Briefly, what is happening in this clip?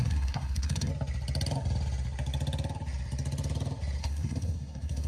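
Royal Enfield Classic 350 Reborn's 349 cc single-cylinder engine, running through a straight-pipe exhaust with the catalytic converter removed.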